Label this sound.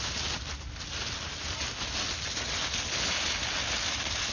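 dry leaves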